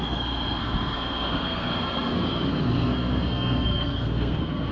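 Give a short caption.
Hitachi EX125WD wheeled excavator's diesel engine running under load as it digs, with a steady high whine over the low engine hum and a few sharp knocks.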